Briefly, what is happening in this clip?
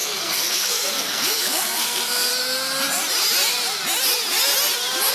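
Many 1/8-scale nitro buggy engines, small two-stroke glow engines, running together and being revved in short blips, their pitches overlapping as they rise and fall.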